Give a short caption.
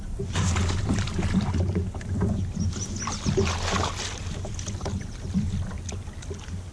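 Hooked largemouth bass splashing and thrashing at the surface beside a kayak while it is netted and landed, in several separate splashes. A steady low rumble runs underneath.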